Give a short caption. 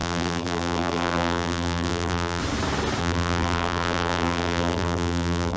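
Helicopter hovering low overhead with a load slung beneath it: a loud, steady drone of rotor and turbine.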